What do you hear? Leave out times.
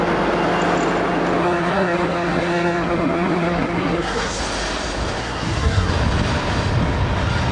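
British Rail AC electric locomotive moving slowly past with a steady electrical hum.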